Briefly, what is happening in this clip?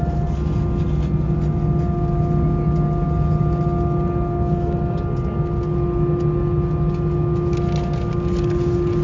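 Steady drone of an airliner cabin: an even rush of noise with several constant humming tones from the aircraft's engines and air systems.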